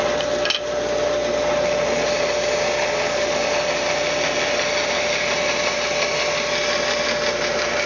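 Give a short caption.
Bandsaw resawing a board on edge along the fence, the blade cutting steadily through the wood with a constant hum under the sawing noise.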